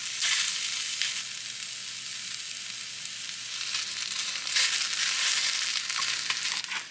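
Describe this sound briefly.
Chicken breast and tree ear mushrooms sizzling as they stir-fry in a small pan, stirred with chopsticks.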